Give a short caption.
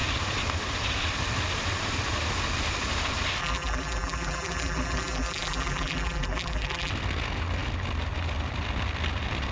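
Freefall wind rushing over a helmet-mounted camera's microphone: a loud, steady roar with a deep rumble.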